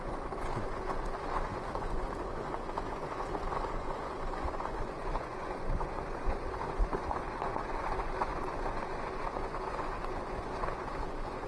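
E-bike tyres rolling over a rough road surface, giving a steady gritty crackle, with a steady hum underneath.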